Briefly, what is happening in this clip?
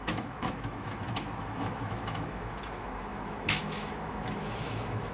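Screwdriver backing out the screws of a Samsung SCX-4623 printer's plastic rear cover: irregular sharp clicks and ticks of metal on plastic.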